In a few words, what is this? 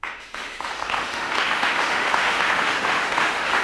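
applause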